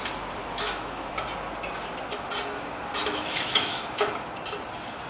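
Screwdriver clicking the star-wheel adjuster of a truck's drum-in-hat parking brake round, notch by notch, to spread the shoes until they drag on the rotor, with a few short scrapes as the rotor is tried by hand.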